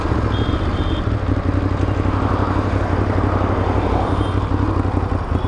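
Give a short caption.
Ducati Monster's L-twin engine running steadily as the motorcycle rides along at road speed, with wind rush over the microphone.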